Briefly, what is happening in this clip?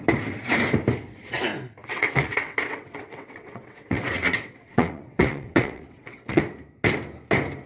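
Hammer blows driving nails through a satellite dish mount's base into the roof frame.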